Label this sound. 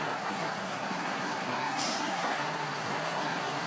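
background noise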